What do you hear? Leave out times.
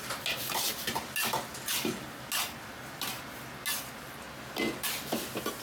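A metal ladle scraping and knocking against a carbon-steel wok while salt and Sichuan peppercorns are stir-roasted dry.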